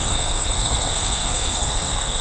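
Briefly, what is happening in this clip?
Crickets or other night insects calling in a steady, continuous high-pitched chorus, over a low, even rumble.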